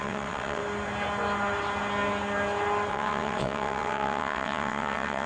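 Propeller motor of a homemade radio-controlled model airplane droning steadily overhead in flight, its pitch wavering slightly, with one brief knock about two-thirds of the way through.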